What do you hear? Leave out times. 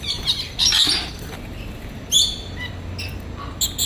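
Rainbow lorikeets giving short, shrill screeches and chirps in scattered bursts.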